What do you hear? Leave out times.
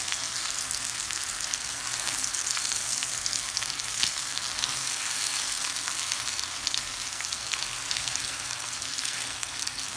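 Tilapia steaks shallow-frying in hot oil in a frying pan: a steady, loud sizzle.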